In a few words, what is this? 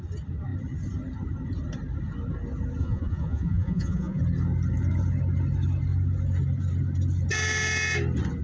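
vehicle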